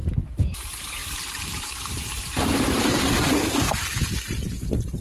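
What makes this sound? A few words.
water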